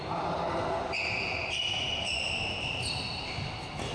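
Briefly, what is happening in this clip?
Badminton rally in a large indoor hall: a string of sharp racket hits and shoe squeaks on the court mat, each leaving a short high ringing tail.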